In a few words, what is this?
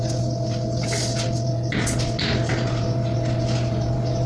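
electrical hum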